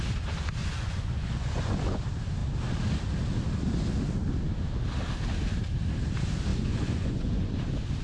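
Strong wind buffeting the microphone: a steady, heavy low rumble.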